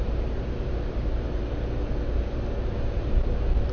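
Steady drone of rooftop chiller machinery running: a low hum with several steady tones above it, getting a little louder near the end.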